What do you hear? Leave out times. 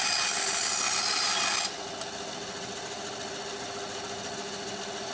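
Bandsaw running, cutting the waste ends off a turned wooden stool stretcher.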